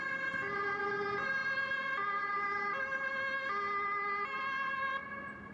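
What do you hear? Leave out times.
Road traffic and a passing vehicle's engine.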